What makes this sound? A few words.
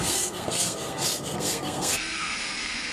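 air pump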